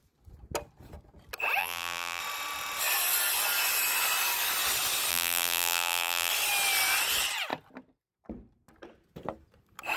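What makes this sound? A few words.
circular saw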